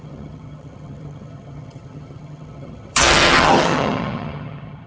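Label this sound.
revolver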